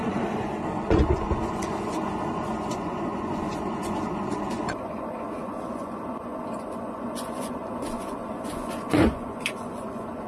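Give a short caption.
Portable cassette gas stove burner running steadily under a lidded pot, a low, even rushing flame that slowly fades.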